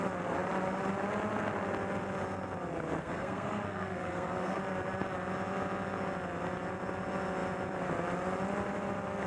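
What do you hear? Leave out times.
Small multirotor drone's electric motors and propellers humming steadily, heard from on board the aircraft. The pitch wavers as it manoeuvres.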